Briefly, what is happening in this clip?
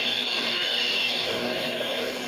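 Lionel 100th Anniversary train alarm clock running its toy train around the track.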